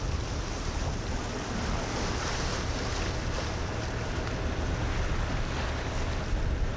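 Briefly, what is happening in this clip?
Small tugboat's engine running steadily under way, a low drone, with water rushing past the hull and wind on the microphone.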